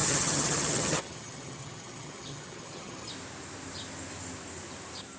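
A vehicle engine running close by in street traffic, loud and steady, cutting off abruptly about a second in. After that, quieter outdoor ambience with a few short, high bird chirps.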